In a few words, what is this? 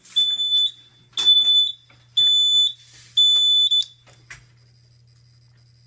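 fire alarm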